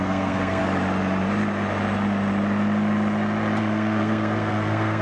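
A car engine idling steadily over general background noise. Its pitch steps up slightly about one and a half seconds in and then holds.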